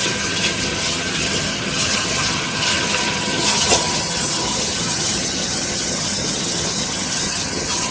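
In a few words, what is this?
water tap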